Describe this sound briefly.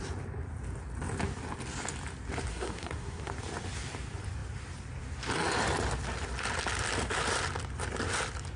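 A matte-leather handbag being handled: the bag's material rustling and its gold-plated metal chain strap clinking.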